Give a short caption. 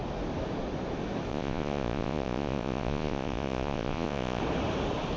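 Surf breaking on a sandy beach, a steady rush of wave noise, with wind on the microphone.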